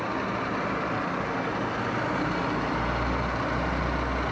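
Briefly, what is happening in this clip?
1941 Axelson 24-speed lathe running in gear.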